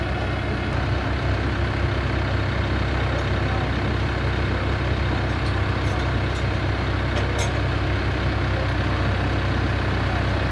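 Komatsu wheel loader's diesel engine idling steadily, with a faint metallic click about seven seconds in.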